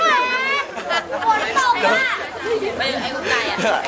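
A boy laughing loud and high-pitched in the first second, then children and adults chattering.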